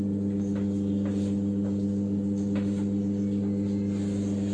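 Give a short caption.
Steady low electrical mains hum.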